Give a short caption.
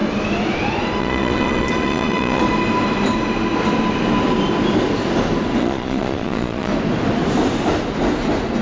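R188 subway train pulling out of a station.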